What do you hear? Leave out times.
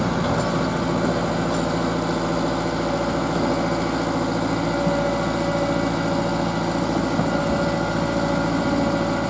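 Diesel engine of a road-rail excavator running at idle, with several sharp metallic knocks.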